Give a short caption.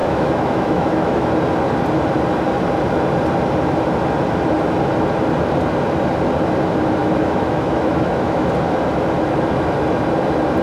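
Steady rumble and rush of airflow and engine noise inside an Airbus A321 airliner cockpit during descent.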